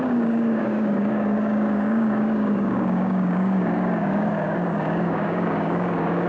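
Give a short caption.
Modified pulling tractor's engine running hard under load.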